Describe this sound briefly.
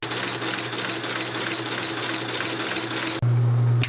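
Shoe-repair machinery: first an electric machine motor whining.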